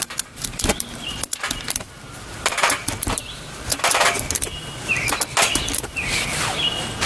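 Ratchet strap being cranked tight: a run of sharp, irregular metallic clicks as the ratchet tensions the line holding a trampoline spring. Birds chirp faintly in the background.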